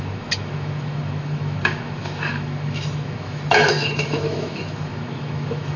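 Steel spoon and stainless-steel plates and bowl clinking as sandwich filling is spread, with a few light clicks and one louder metallic clank about three seconds in that rings briefly. A low steady hum runs underneath.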